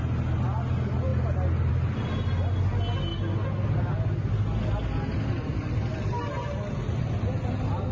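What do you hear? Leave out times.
Busy roadside traffic noise: an engine idling with a steady low hum, vehicle horns honking, and indistinct voices of people standing around.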